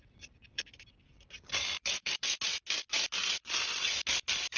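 A few light metal clicks as wheel nuts are started on the studs. About one and a half seconds in, a power wrench starts up in rapid short bursts, several a second, running the nuts down to clamp the halves of the two-piece military wheel together.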